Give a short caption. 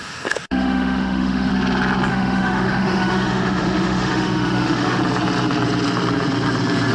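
Helicopter flying low overhead: a loud, steady rotor and engine hum, with a tone that sweeps down and back up as it passes over.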